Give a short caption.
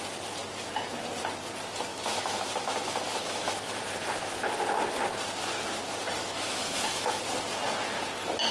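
Chopsticks whisking a thin batter of crispy-frying flour and water in a ceramic bowl: a steady soft swishing and scraping with small clicks.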